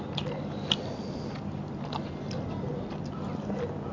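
Close-miked chewing and mouth sounds of people eating mutton curry and rice by hand: scattered soft clicks and wet smacks over a steady low hum.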